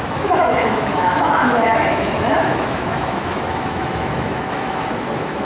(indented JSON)
{
  "title": "Ostkreuz Station construction from elevated walkway",
  "latitude": "52.50",
  "longitude": "13.47",
  "altitude": "36",
  "timezone": "GMT+1"
}